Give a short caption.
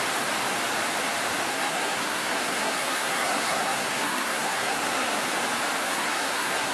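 Heavy rain pouring steadily on roofs, a dense, even rush of water noise with no thunder.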